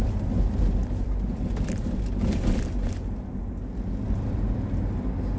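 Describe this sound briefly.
Steady engine and road rumble of a car driving, heard from inside the cabin, with a few brief faint clicks.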